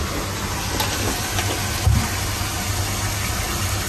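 Water streaming out of boiled soya chunks as they are squeezed by hand, a steady watery hiss, with a low thump about two seconds in.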